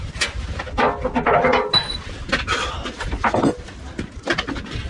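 Scattered knocks, clanks and scrapes of hand work on a tractor's front-end loader mount bracket.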